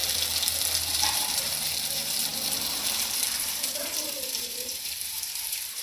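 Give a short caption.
Hot oil sizzling steadily in a kadai as a puri deep-fries.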